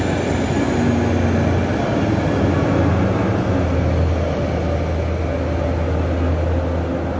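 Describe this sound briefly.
Passenger train of coaches rolling slowly past along the platform.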